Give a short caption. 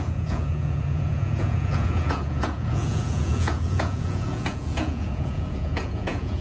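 Pair of Class 68 diesel locomotives with Caterpillar V16 engines running as they approach and pass close by.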